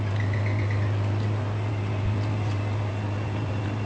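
A steady low electrical hum with an even hiss, like a running fan, under faint soft clicks of fingers mixing rice on a steel plate. A brief high warble comes about half a second in.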